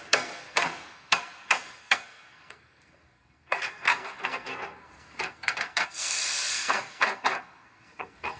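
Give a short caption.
Milwaukee M18 cordless drill boring into sheet-steel body structure, its whine dipping in pitch and recovering again and again as the bit bites.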